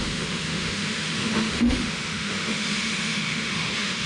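A steady hiss, with one sharp knock a little under two seconds in.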